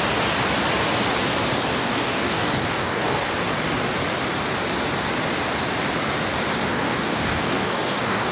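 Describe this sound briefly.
Steady rushing of a waterfall, an even roar of falling water with no break.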